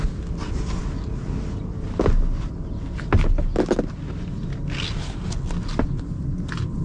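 Handling knocks and thumps as a rolled sheet of black felt is carried into a car and set down on the flattened cargo floor. The loudest knock comes about a third of the way in, a few more follow just after it, and one is near the end. A steady low background noise runs under them.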